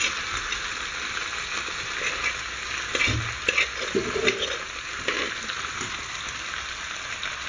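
Pre-cooked beef frying in oil with onions and curry leaves, a steady sizzle, while a metal spoon stirs it in the pan with several scrapes and knocks in the middle.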